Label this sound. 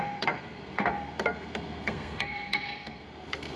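hammer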